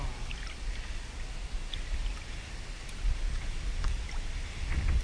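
Swimming-pool water lapping and splashing right at the microphone, with a steady low rumble and scattered small drips and clicks. A brief voice sound with a slightly falling pitch comes at the very start.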